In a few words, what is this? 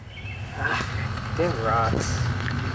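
outdoor ambience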